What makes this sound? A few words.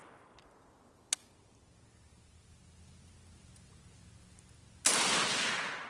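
rifle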